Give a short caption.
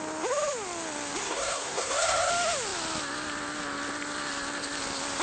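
Two-stroke chainsaw being blipped in short revs, each one climbing in pitch and falling back.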